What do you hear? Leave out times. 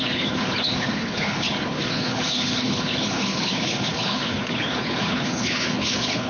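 Pet-store ambience: a steady hum and hiss with faint tones, like tank pumps and filters, and scattered high chirps throughout.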